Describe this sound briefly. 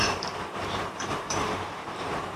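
Glass bowl and serving spoon being handled on a wooden cutting board.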